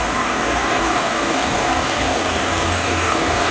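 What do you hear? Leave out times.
Chevrolet Niva's 1.7-litre eight-valve naturally aspirated inline-four idling steadily, heard close up from the open engine bay.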